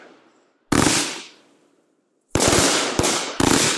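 Consumer ground fireworks going off in a loud, irregular series of about six sharp blasts, each fading over about half a second, with short gaps between.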